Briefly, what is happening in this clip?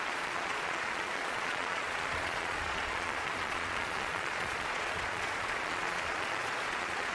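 Large concert-hall audience applauding.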